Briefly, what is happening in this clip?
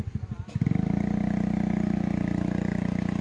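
Motorcycle engine running with an even low pulse.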